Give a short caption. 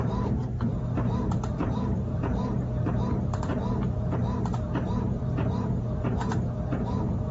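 Epson EcoTank ET-2720 inkjet printer running a print job, faint.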